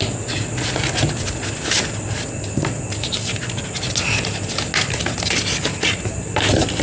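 Hands handling the earbud packaging and charging case close to the microphone: scattered small clicks, taps and scratches over a faint low hum.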